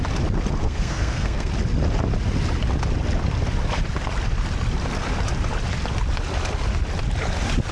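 Wind buffeting the microphone over water rushing and splashing past the hulls of a small sailing trimaran under way. It stays steady and loud throughout.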